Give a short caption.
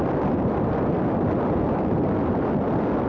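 Loud, steady rush of wind and road noise inside a moving Chevrolet car driving at speed.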